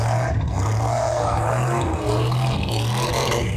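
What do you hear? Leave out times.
Loud off-road truck engines running and revving, their pitch rising and falling, as lifted trucks drive through a mud pit.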